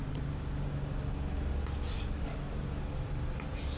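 Fillet knife cutting bluefish on a plastic cutting board, the blade knocking the board in three short sharp clicks spread over a few seconds, over a steady low background hum.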